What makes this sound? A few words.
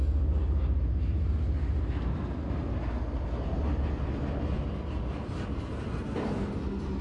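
train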